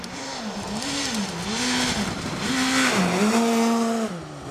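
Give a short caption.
Škoda Fabia rally car coming through a snowy corner at speed.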